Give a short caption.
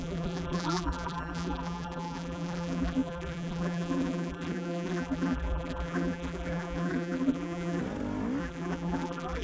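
2017 KTM 250 EXC two-stroke dirt bike engine being ridden hard, its pitch rising and falling continually as the throttle is opened and closed.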